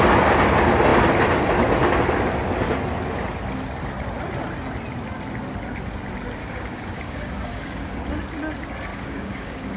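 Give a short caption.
Outdoor background noise.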